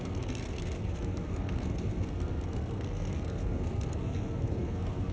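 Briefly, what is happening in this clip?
Road noise inside a moving car on a wet road: a steady low rumble of the tyres with the hiss of wet pavement.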